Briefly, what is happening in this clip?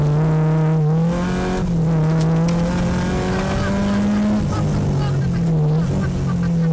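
Peugeot 205 GTI rally car's four-cylinder engine heard loud from inside the cabin, revving hard on a rally stage. Its pitch climbs under acceleration and falls with gear changes and lifts.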